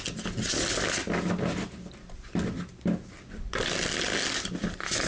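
A deck of Runic Tarot cards being riffle-shuffled: the two halves riffle together in a fluttering run lasting about a second, then are squared and riffled again about three seconds later. A couple of soft taps of the deck fall between the two riffles.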